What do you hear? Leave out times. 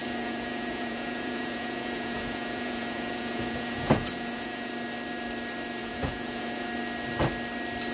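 Pliers working a broken exhaust manifold bolt loose from an LS aluminium cylinder head: a handful of sharp metallic clicks and knocks.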